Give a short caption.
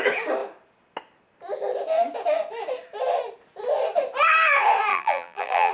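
Baby laughing hard in a run of repeated bursts.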